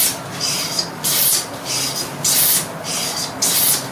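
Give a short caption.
Dovetail infill low-angle smoothing plane taking thin, full-length shavings off a pale board.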